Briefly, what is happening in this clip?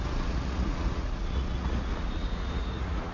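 Loud, steady rush of wind and road traffic noise picked up from a moving electric bike.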